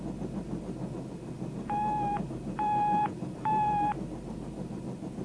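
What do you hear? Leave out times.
A vehicle engine running steadily as a low rumble.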